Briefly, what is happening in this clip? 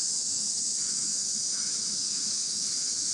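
Steady, high-pitched insect chorus.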